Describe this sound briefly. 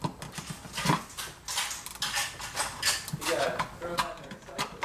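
Irregular clicks, rustles and scrapes from hands and pliers working stiff 12-gauge wire into a plastic electrical box and fitting the box into a drywall cutout.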